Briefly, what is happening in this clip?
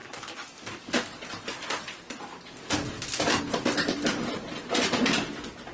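Crinkling and rustling of a flexible aluminium foil duct hose being handled and pushed into a window opening.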